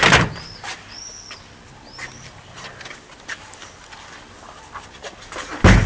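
Short high squeaky chirps repeating every half second or so, with sharp knocks near the start, then a heavy bang about five and a half seconds in as a door is forced open.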